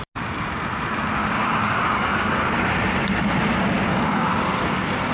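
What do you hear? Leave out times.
Nissan Frontier pickup's engine idling steadily, heard from under the truck near the exhaust tailpipe.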